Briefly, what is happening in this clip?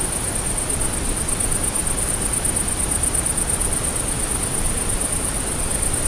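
Crickets trilling continuously in a high, steady, finely pulsing band over low background hiss.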